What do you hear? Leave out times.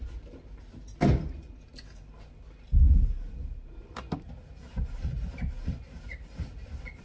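Cloth wiping a stainless steel sink drainer in short rubbing strokes.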